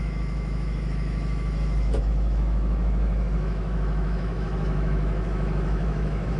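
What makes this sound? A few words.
tractor engine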